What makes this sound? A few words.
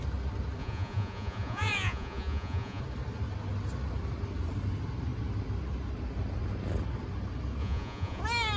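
cat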